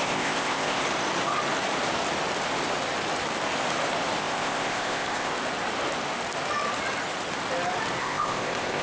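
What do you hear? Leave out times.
Steady rain falling, with many individual drops ticking close by.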